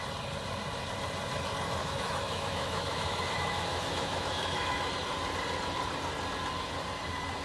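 Yanmar AW82 combine harvester's diesel engine and threshing machinery running under load while cutting rice: a steady drone with a few steady whining tones over it.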